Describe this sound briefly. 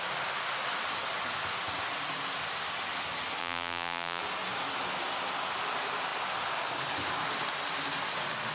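OO gauge model train running on the track: a steady rolling rush from the rolling stock's wheels on the rails, with the Accurascale Class 92 locomotive's motor running quietly underneath.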